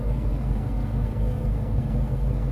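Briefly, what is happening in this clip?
A car driving on a wet road, heard from inside the cabin: a steady low rumble of engine and road noise.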